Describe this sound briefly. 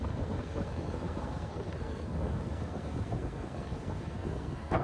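Wind buffeting the microphone over the rumble of rough surf breaking on the shore.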